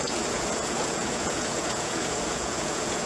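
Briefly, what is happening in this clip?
Steady rain falling, an even hiss with a few sharper drop hits now and then.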